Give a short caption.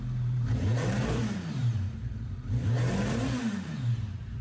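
Honda CBR1100XX Super Blackbird's carbureted inline-four idling through a Moriwaki aftermarket exhaust.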